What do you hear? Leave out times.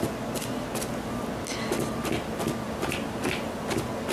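A paint-loaded sponge dabbing against a leather boot.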